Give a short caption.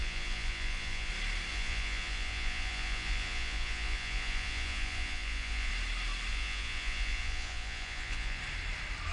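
Racing kart's engine running steadily at speed, picked up by a camera mounted on the kart.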